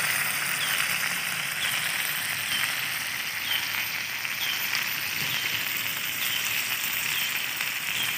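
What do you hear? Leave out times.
Forest ambience: a steady high hiss.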